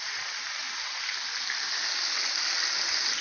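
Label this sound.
frying chicken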